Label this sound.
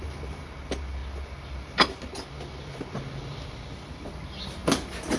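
toolbox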